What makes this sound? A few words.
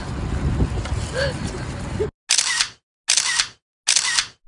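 camera shutter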